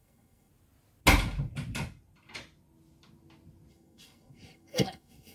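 A single loud thump about a second in, followed by a few lighter knocks and clicks and a brief rustle near the end.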